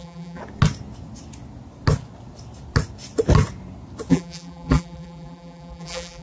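A rubber ball bouncing on pavement: about six sharp thumps at uneven intervals.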